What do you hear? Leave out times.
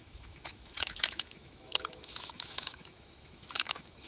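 Aerosol spray can spraying a coat onto small metal tin lids in a few short bursts of hiss.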